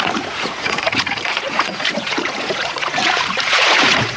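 Water splashing as a walleye thrashes at the surface and is scooped into a landing net, the splashing loudest near the end.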